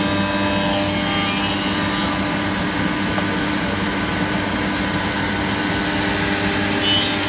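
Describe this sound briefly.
Soukup Crafter angular CNC woodworking machining center running: a steady whine-and-drone of many tones from its spindle motors and cutterheads.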